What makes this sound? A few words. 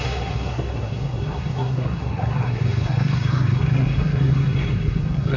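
engine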